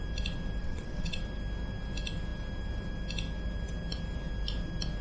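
Computer mouse clicking, a string of about eight faint, short clicks at irregular intervals over a steady low hum of recording noise, as vertices and faces are selected and moved in a 3D modelling program.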